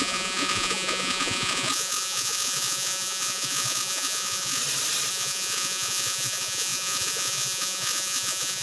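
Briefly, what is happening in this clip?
Twin-shaft industrial shredder running steadily as its rotating cutter discs tear through kitchen aluminium foil. The machine hum carries a steady high whine that drops out abruptly and returns a couple of times, giving way to a brighter hiss.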